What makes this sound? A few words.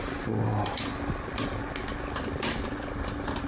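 screwdriver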